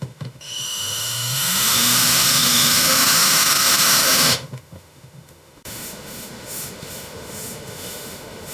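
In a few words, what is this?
cordless drill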